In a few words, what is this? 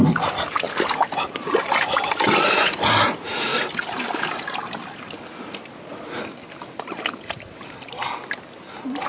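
mud splash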